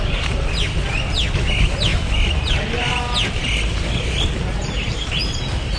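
A bird calling: a string of quick, sharply falling high-pitched notes, each about half a second apart, in the first half. Under it runs a steady low rumble.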